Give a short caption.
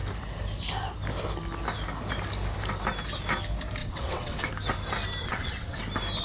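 Eating sounds of someone eating snail curry and rice by hand: short wet clicks and smacks of chewing, with birds chirping now and then in the background.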